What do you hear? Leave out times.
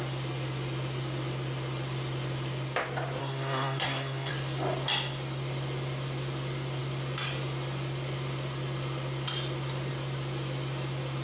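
Small glass jars clinking and a spoon tapping against glass as curry filling is spooned in, scattered light clinks over a steady low hum.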